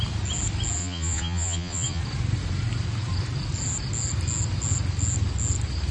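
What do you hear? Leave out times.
Insects chirping.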